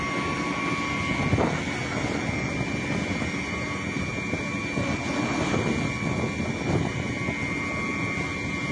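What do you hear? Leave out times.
Fireground noise: a steady rushing roar from a fire hose stream and a fire engine's pump running, with a thin steady whine.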